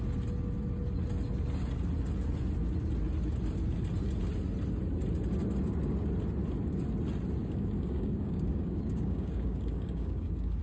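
Cabin noise of a Sukhoi Superjet 100 on its takeoff roll: its SaM146 jet engines run at high thrust, together with a loud, steady low rumble from the runway.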